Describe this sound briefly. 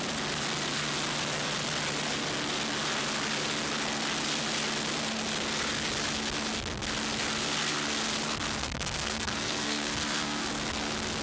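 UH-72 Lakota helicopter's twin turboshaft engines running with the rotor turning: a loud, steady turbine whine and rotor noise.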